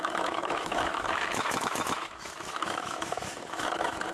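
Paintball player running across grass: quick footsteps and gear rattling against the body, busiest in the first two seconds, then easing.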